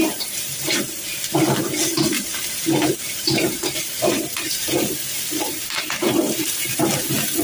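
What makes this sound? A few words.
stir-frying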